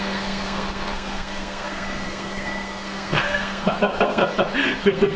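Lefant F1 robot vacuum running on carpet: a steady motor hum with a constant airy hiss of suction.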